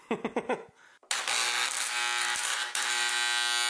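A short laugh, then a loud, steady electrical buzz that cuts in abruptly with a click about a second in and holds until near the end. It is the rewound microwave oven transformer humming under a near-dead-short, high-current load as its cable ends are pressed onto a penny to melt it.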